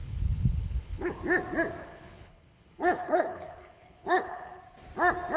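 A dog barking at a passer-by it has been disturbed by: about eight short barks in groups of one to three, starting about a second in. A low rumble on the microphone comes before the first barks.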